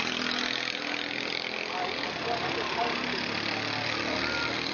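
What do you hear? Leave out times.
Racing kart engines running around the track, their pitch rising and falling as the karts brake and accelerate through the corners, with people talking nearby.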